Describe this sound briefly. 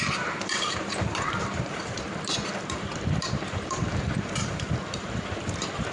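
Metal slotted spoon stirring a thick onion-tomato masala with ginger-garlic paste in an aluminium pressure cooker, with irregular clinks and scrapes against the pot's sides as the paste fries in the oil.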